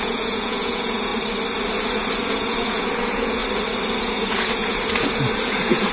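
Honeybees buzzing in a steady low drone as they crawl over the hive box and a bare hand, with a few faint ticks near the end.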